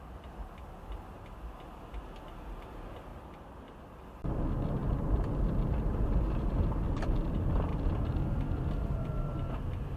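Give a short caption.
Steady low rumble of road and engine noise inside a car cruising at highway speed, around 72 mph. It eases down slowly.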